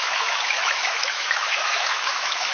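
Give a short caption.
Steady running water of a babbling stream, with many small trickling splashes.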